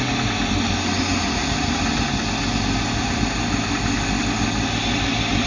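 Vacuum cleaner running steadily, sucking engine oil out through a tube in the dipstick hole.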